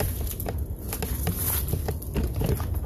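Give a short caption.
Footsteps of someone walking on concrete: a scatter of irregular light taps and scuffs over a steady low rumble.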